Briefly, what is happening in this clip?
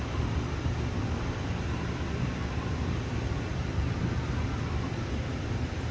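Steady low rumble of airport background noise, with a distant airliner taxiing on the runway.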